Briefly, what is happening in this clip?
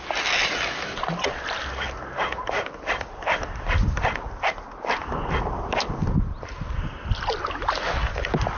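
Scattered, irregular clicks and knocks from handling a fishing rod and baitcasting reel while working a lure, with uneven gusts of wind rumbling on the camera microphone.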